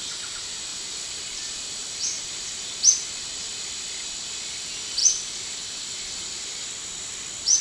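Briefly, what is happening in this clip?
Outdoor wildlife ambience.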